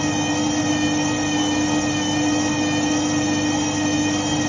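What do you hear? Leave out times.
Candy front-loading washing machine running in an intermediate spin cycle: a steady hum with a high motor whine.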